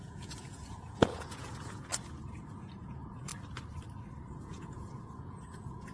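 A cat chewing and tearing at grass blades: irregular crisp clicks and crunches, the sharpest snap about a second in. A faint steady tone runs underneath.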